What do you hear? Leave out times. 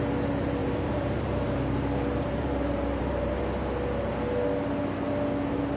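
Steady drone of running machinery, with humming tones that come and go over a constant noise.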